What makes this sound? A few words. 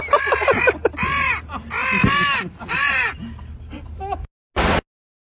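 crow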